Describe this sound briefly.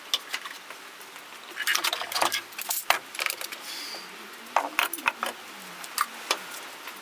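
Metal hand tools and pegboard hooks clinking and clattering in irregular bursts as tools are handled and hung on a pegboard over a wooden workbench.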